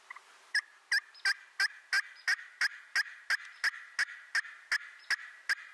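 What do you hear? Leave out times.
Turkey yelping.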